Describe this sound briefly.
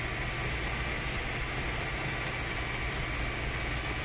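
Ursus C-360 tractor's four-cylinder diesel engine running steadily under load while pushing snow, heard from inside the cab.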